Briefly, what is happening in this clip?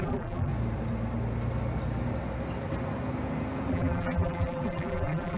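Heuliez GX217 city bus's compressed-natural-gas engine and drivetrain running steadily under way, heard from inside the passenger cabin, with a whine that slowly falls in pitch.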